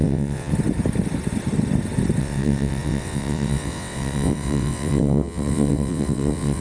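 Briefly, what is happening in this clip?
Exway Atlas Pro 4WD electric skateboard riding on a road: a steady low rumble of the wheels, with a faint high whine from the motors over it.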